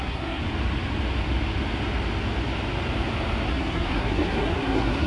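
2018 Mitsubishi Outlander's engine idling, a steady low hum.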